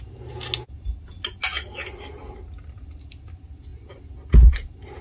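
Pointed metal tool scraping and clicking against the edge of a cured resin bowl and the Corelle glass bowl form it is stuck to, as the resin is pried free. A single louder low thump comes about four and a half seconds in.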